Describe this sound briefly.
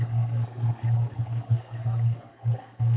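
A low hum that keeps cutting in and out, over faint hiss, with no speech.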